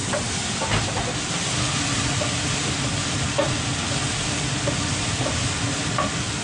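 Minced garlic sizzling in oil in a stainless steel frying pan, stirred with a wooden spoon that clicks and scrapes against the pan now and then.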